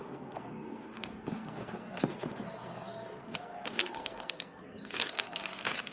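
Crinkly plastic sachet strip being handled: scattered light crackles at first, then dense crinkling from about five seconds in as the strip is lifted and bent.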